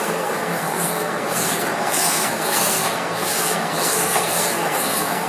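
Red-hot steel knife blade being quenched in Parks 50 quench oil: a faint, steady sizzle that swells in soft hissing surges about twice a second.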